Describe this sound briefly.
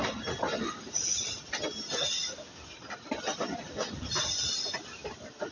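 Passenger train running along the line, heard from a coach window: irregular knocking and rattling of the wheels and coach over the track, with brief high-pitched metallic squeals now and then.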